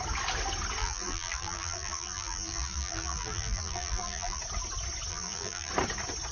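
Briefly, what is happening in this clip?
Water trickling.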